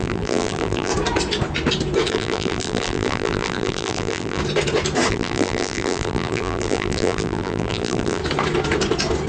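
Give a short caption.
People eating: slurping rice noodles from a paper cup and chewing, with chopsticks clicking against the cup and a rice bowl, in short irregular bursts.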